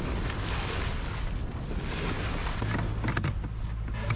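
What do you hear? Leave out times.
A yacht under way.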